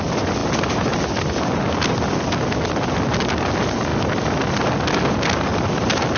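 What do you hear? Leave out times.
Passenger train running on the rails, heard from an open coach window: a steady low rumble of wheels and running gear with heavy wind buffeting the microphone, and occasional sharp clicks.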